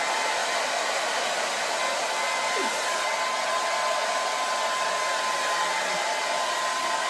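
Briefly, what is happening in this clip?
Hand-held hair dryer running steadily: a constant rushing hiss of air with a faint steady whine in it.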